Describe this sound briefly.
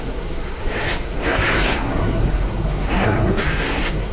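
Raw green banana being peeled with a knife: a series of soft, short scraping strokes at irregular intervals as the blade and fingers strip the skin.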